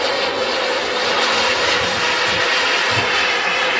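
Frank model gas turbine of a large-scale RC Lockheed U-2 jet running in flight as the model flies past: a loud, steady rushing jet noise.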